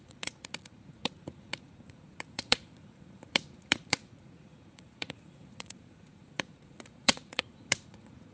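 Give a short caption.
Open fire crackling.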